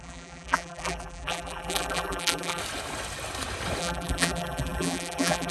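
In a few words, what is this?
swimming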